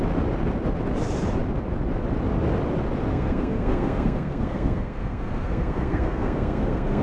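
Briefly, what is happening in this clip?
Steady, loud wind rush buffeting the microphone of a moving off-road motorcycle.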